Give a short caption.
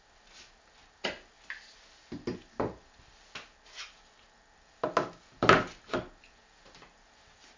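Plywood workpieces being handled and set down on a work table: a series of light wooden knocks and taps.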